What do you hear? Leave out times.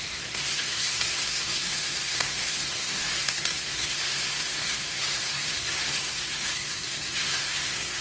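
Boiled rice with grated raw mango and melting butter sizzling steadily in a nonstick frying pan, stirred and turned over with a silicone spatula.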